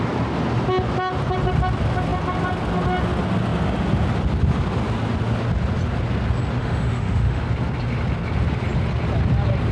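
City street traffic noise with a steady low rumble of passing vehicles. A horn sounds in several short toots between about one and three seconds in.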